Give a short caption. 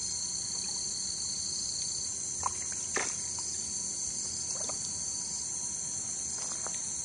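Night insects trilling: a steady high-pitched chorus.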